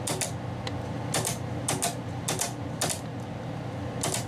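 Track-change solenoid and cam mechanism of a GE 8-track player clicking about six times, some clicks in quick pairs, as the head carriage is stepped from track to track, over a steady low hum. The mechanism, once gummed up with old grease, now shifts the head.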